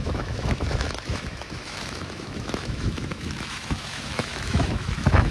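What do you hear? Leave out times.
Storm rain from Hurricane Ian with gusting wind buffeting the microphone.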